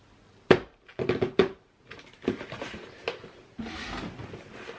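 A few sharp knocks and taps on a cardboard gift box, then scraping and rustling as its lid is worked off.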